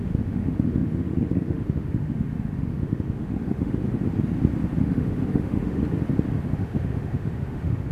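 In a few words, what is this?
rocket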